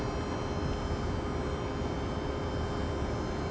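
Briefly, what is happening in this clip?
Class 218 diesel locomotive's MTU V12 diesel engine idling at standstill: a steady low rumble with a high whine made of several unchanging tones.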